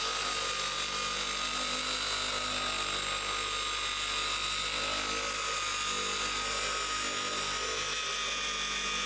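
Small cordless polisher with a 3-inch pad running steadily on car paint, working in a heavy cutting compound: an even motor whine with one high tone that stays nearly level.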